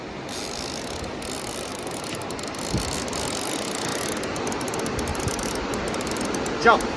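Steady wash of river current and wind around the boat while a large white sturgeon is fought on a bent heavy rod. There is one low thump about two and a half seconds in. A run of light, rapid ticking from the conventional reel comes in the last couple of seconds.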